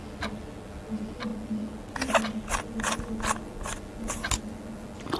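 Clock ticking about once a second, joined about one and a half seconds in by a quicker run of louder, sharper clicks for a couple of seconds, over a faint steady low hum.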